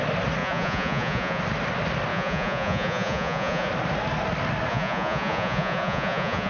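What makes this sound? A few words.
crowd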